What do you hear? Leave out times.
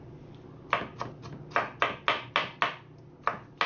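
Kitchen knife chopping peeled tomatoes on a wooden cutting board: about a dozen sharp knocks of the blade on the board, in quick runs with short pauses between them.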